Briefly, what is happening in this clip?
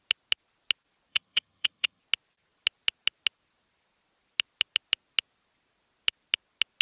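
Smartphone on-screen keyboard key-press clicks as a message is typed: short, sharp ticks in quick bursts of several taps, with brief pauses between words.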